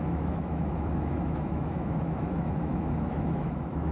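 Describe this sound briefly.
Steady cabin noise inside a Boeing 737 in flight.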